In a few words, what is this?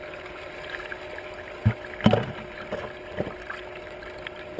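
sluice box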